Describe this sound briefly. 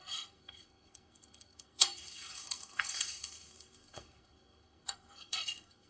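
A metal spoon scrapes and taps on a chapati in a hot, thick chapati pan as it spreads vegetable oil over the flatbread, and the oil sizzles.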